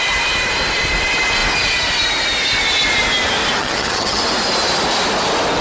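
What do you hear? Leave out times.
Jet aircraft flying over.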